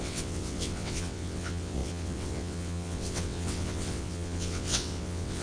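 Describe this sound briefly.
Wood fire in a fireplace crackling: irregular sharp pops and ticks over a steady low rumble.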